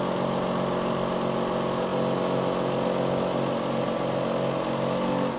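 Mobile crane's diesel engine running at a steady speed while it hoists a liquid oxygen tank. The sound cuts off suddenly near the end.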